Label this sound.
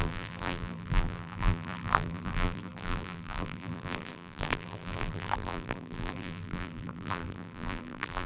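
footsteps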